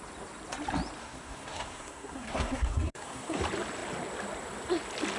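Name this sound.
wading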